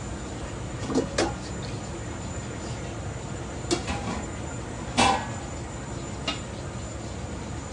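Steady hum of a commercial kitchen's range and exhaust hood, with about eight short knocks and clacks of containers and utensils being handled, the loudest about five seconds in.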